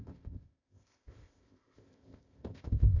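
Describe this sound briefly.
A rowboat hull being tipped over and set down on the ground.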